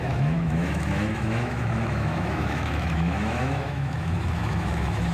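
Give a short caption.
Engines of several demolition derby cars revving hard, their pitch rising and falling as the cars push against each other.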